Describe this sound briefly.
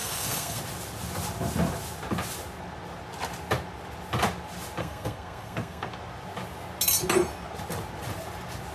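Kitchen handling sounds: scattered clicks and knocks of containers and utensils being picked up and set down on the counter.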